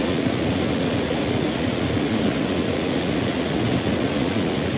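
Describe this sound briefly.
Steady rush of a small waterfall spilling into a river pool, mixed with falling rain.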